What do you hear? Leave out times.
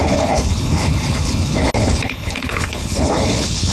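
DUOTTS C29 electric mountain bike ridden over a rough dirt track: steady wind and tyre rumble with small rattles from the mudguards.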